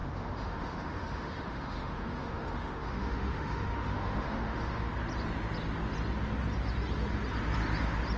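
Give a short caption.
Road traffic running steadily.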